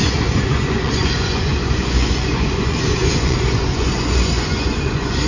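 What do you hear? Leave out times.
Freight cars of a CSX freight train rolling past a grade crossing.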